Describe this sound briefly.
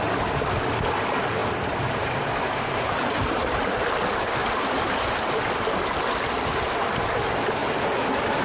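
Small sea waves washing and lapping at the shore, the wash swelling and easing several times, with a few faint splashes.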